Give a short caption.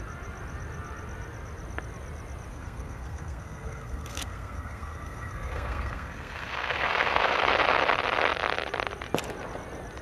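Distant aerial fireworks: a few faint pops.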